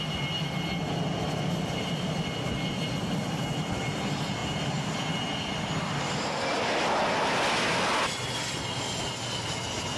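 Jet engines running at high power on an aircraft carrier's flight deck, a steady roar with a high whine. About six seconds in, a louder rushing swell builds for a couple of seconds and then cuts off abruptly.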